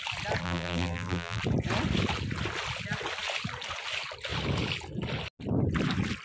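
Bare feet wading through shallow water, splashing with each step, with wind buffeting the microphone. The sound cuts out for a moment about five seconds in.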